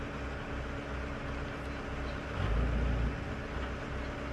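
Heavy engine running steadily with a low, throbbing drone, swelling into a louder, deeper rumble for under a second a little past halfway through.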